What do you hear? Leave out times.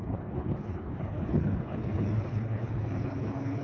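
Steady low rumble of street traffic.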